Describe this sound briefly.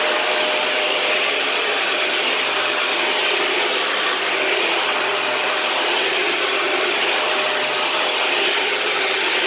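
Dyson DC41 Animal Complete ball-type upright vacuum cleaner running steadily, its motor giving a steady whine over a constant rush of air.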